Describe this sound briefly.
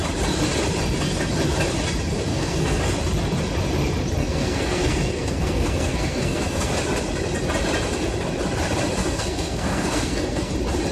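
Empty CSX coal hopper cars rolling past, a loud, steady noise of wheels on rail.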